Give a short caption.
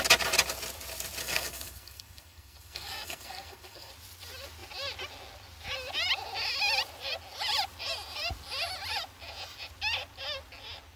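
Fourteen-day-old ferret kits squeaking.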